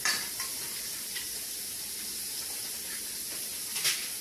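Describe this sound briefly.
Metal fork clinking and scraping in a stainless steel bowl as spaghetti is twirled and eaten: a few sharp clicks spread out.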